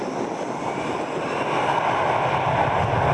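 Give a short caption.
Embraer Legacy 600 business jet's two rear-mounted turbofan engines running as it turns on the runway.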